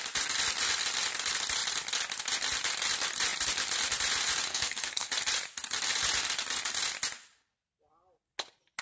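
Ground fountain firework spraying sparks with a loud, dense crackle and hiss. It cuts off suddenly about three quarters of the way through as the fountain burns out, followed by two sharp pops near the end.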